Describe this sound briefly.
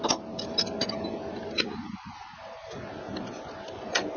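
Sharp metallic clicks and taps of small steel parts and pliers being handled at a milling machine's gearbox shaft: half a dozen scattered clicks.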